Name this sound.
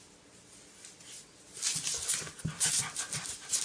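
dog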